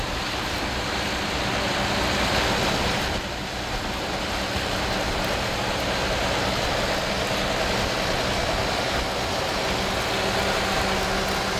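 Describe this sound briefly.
Fendt 724 Vario tractor's six-cylinder diesel engine running steadily under load as it pulls a six-furrow reversible plough through the ground.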